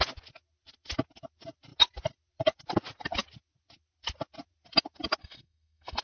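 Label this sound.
wood handling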